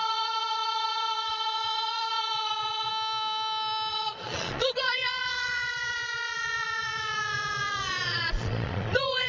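Brazilian radio football commentator's drawn-out goal cry, "gooool", held on one high note for about five seconds, then after a quick breath a second long held note that sags slightly in pitch near the end, followed by a gasp for breath.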